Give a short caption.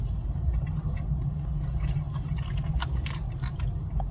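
A man chewing a mouthful of rotisserie chicken close to the microphone, with scattered small crunches and clicks: he has bitten into a hard, really crunchy piece, which he takes for something like cartilage. A steady low hum runs underneath.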